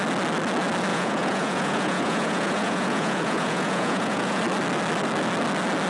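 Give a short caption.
Patrol car driving at highway speed, heard from inside: a steady, even rush of road and wind noise that does not change.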